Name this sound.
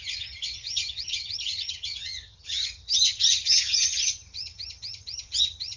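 songbird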